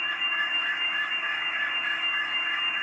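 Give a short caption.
ESU sound decoder in a Kato N scale MP36 model locomotive playing its diesel engine sound through a tiny speaker.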